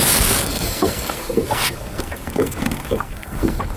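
Light knocks and clatter of gear being handled in a small boat, with a short rush of wind-like hiss at the start.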